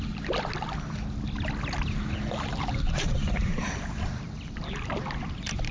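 Outdoor wind rumble on the microphone with scattered clicks and handling noise from a spinning rod and reel, and a louder swish about three seconds in as the lure is cast.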